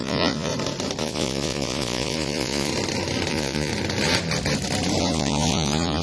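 Ferrari Formula One car engine running, its revs rising and falling.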